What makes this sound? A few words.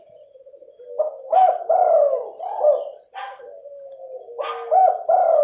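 dove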